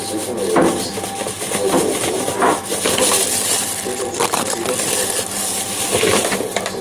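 Thin plastic bag crinkling and rustling as it is handled in plastic-gloved hands, with several sharp crackles.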